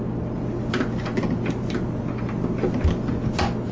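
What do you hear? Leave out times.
Slow cooker being handled: a run of light clicks and taps.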